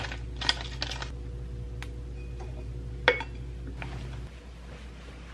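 Light clinks and taps of a tumbler being handled on a stone countertop, with one sharp clink that rings briefly about three seconds in. A low hum underneath stops about a second later.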